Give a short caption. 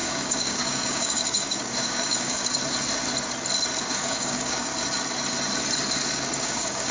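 Chinese mini lathe running steadily while a large-diameter HSS twist drill cuts into a spinning workpiece, with a steady high whine over the machine noise.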